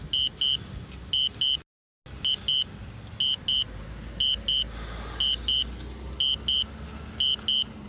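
Drone remote controller beeping in high double beeps about once a second, the alert it gives while the drone flies itself back on return-to-home. A low steady rumble runs underneath, and the sound drops out for a moment about one and a half seconds in.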